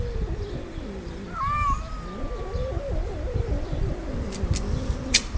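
Domestic cat giving long, low, wavering yowls, the first sliding slowly down in pitch over about two seconds, with a higher, shorter call about a second in. A couple of sharp clicks come near the end.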